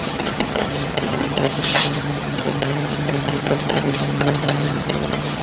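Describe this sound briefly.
Pilot Frixion 0.7 mm erasable gel pen writing on paper.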